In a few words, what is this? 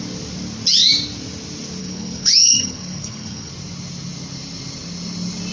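canary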